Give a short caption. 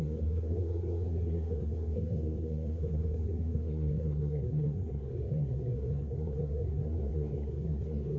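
Audi R8 V10 Spyder's 5.2-litre V10 through an ARMYTRIX titanium exhaust, idling steadily with a deep rumble.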